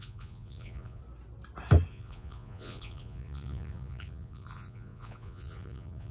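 Close-miked mealtime sounds: chewing, with small clicks and scrapes of a spoon against a bowl, and one loud thump about two seconds in.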